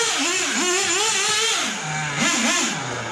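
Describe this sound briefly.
Small nitro engine of a 1/8-scale Losi 8ight RC buggy, revving up and down in quick throttle pulses as it is driven, with a couple of brief spells at lower revs.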